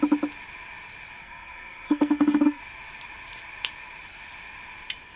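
Woodland Scenics rubber rock mould squeaking as it is flexed and peeled away from a plaster rock casting. There are two short stuttering squeaks, a brief one just after the start and a longer one about one and a half seconds in, then a couple of faint ticks.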